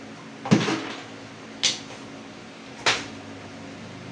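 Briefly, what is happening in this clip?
Handling knocks as a trim router's metal body is set into and knocked against a plywood router-lifter jig on a wooden workbench: about six short, sharp clacks.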